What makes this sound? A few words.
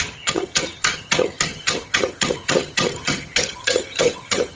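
mortar and pestle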